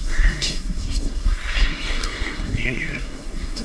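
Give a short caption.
Animal calls.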